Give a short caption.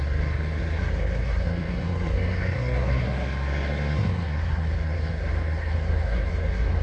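Suzuki V-Strom 650's V-twin engine under way.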